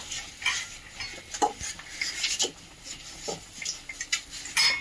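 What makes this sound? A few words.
clicks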